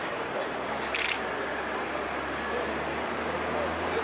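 Photographers' background chatter with a camera shutter firing about a second in. A low steady hum comes in over the second half.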